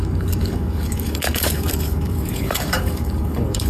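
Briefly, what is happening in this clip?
Freshly landed barracuda flapping on paving stones.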